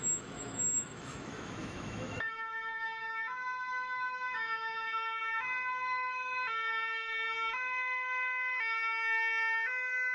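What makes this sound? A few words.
siren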